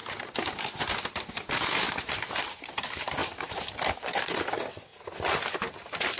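A paper instruction sheet rustling and crinkling as it is handled, in irregular crackles.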